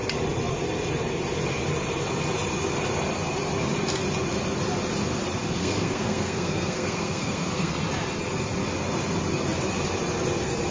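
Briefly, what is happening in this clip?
Puffed-rice (muri) making machine running: a steady, even mechanical drone and hiss from the rotating roasting drum and its belt drive.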